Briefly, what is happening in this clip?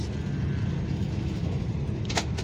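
Steady low running rumble of a Vande Bharat Express electric train at speed, heard from inside a passenger coach.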